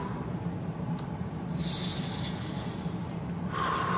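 A person's slow, deep breathing during a yoga breath count, heard as breathy hissing that comes and goes: one breath fading out at the start, another around two seconds in, and a third beginning near the end.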